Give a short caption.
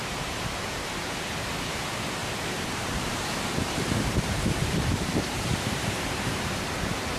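Steady rushing ambience of ocean surf breaking on the beach.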